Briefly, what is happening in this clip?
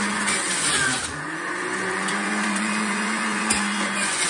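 Centrifugal juicer running and shredding cucumber and apple.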